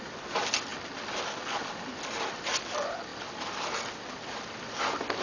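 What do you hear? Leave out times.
Month-old kittens scrambling and digging in a plastic litter box: irregular scratching and rustling of the litter granules.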